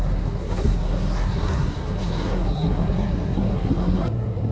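Boat's 250 hp outboard motor running under way, with wind buffeting the microphone and water rushing past the hull. About four seconds in, the engine note changes and the rush of wind and water drops, as if the boat is throttled back.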